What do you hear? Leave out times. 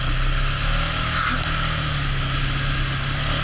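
ATV engine running at trail-riding speed, its pitch rising and falling as the throttle is worked.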